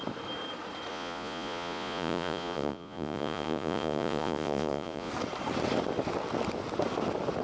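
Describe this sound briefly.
City bus in motion, heard from inside.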